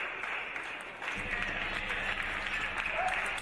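Steady clapping and crowd noise from spectators, with a few short shouted voices near the end. Faint sharp knocks of a table tennis ball on bats and table sound through it.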